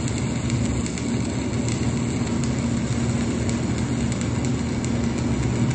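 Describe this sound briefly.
Shielded metal arc (stick) welding with a 1/8-inch Brutus A electrode at about 100 amps.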